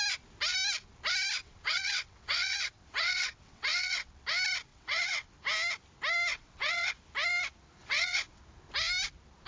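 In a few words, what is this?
parrot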